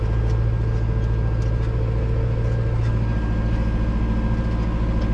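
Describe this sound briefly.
Valtra N91 tractor's diesel engine running steadily under ploughing load, heard from inside the cab as a constant low drone, with a few faint light clicks and rattles.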